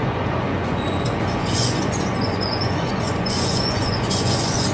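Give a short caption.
Ultrasonic endodontic tip (Eighteeth Ultra X with a NiTi tip) running in the irrigant inside the tooth's pulp chamber, activating the irrigant.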